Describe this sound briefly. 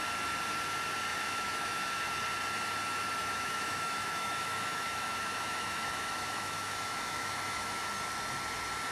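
Makita DHG181 18V cordless heat gun running steadily, its fan blowing air with a steady high whine.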